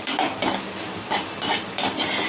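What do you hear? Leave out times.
Metal spatula scraping and clattering against a metal kadai while stirring dried manathakkali berries as they roast.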